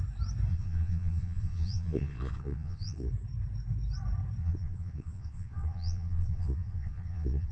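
Outdoor ambience: a steady low rumble with short, high, rising chirps about once a second and a faint steady high insect whine. A few faint mid-pitched calls and soft ticks come in the middle.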